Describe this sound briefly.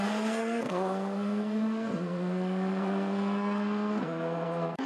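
Rally cars at full throttle on a stage, engines revving hard and dropping in pitch at each quick upshift, several times over.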